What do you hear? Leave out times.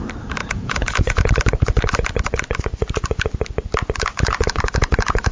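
Rapid scratching and rubbing on a fluffy microphone windscreen: a dense run of quick scratchy strokes with a deep rumble.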